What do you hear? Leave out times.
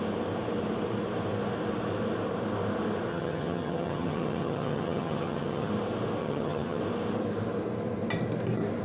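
Hot-air rework station blowing steadily, a hum and hiss, while a boost coil is reflowed onto a phone logic board.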